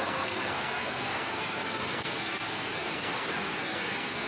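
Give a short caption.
Steady hiss of falling, splashing water.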